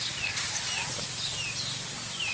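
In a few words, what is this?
bird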